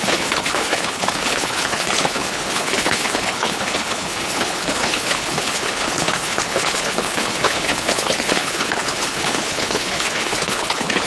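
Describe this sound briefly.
Rain falling on a woodland floor of dead leaves: a steady hiss dotted with many small, irregular ticks of drops.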